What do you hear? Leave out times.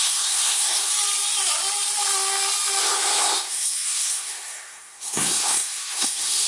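Handheld electric marble cutter with a diamond blade cutting a granite countertop.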